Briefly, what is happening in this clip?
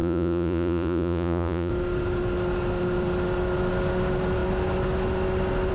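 Sport motorcycle engine running steadily at freeway cruising speed, its pitch drifting slowly up and back down, under a heavy rush of wind noise.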